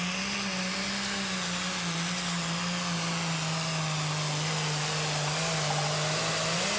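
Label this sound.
tractor engine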